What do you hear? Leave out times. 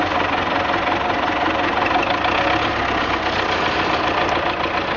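Diesel engine of an MTZ Belarus wheeled tractor running steadily as the tractor drives.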